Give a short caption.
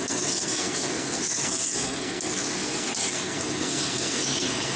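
Metal slotted spatula scraping and stirring prawns in spice paste around a metal kadai over a steady sizzle of frying.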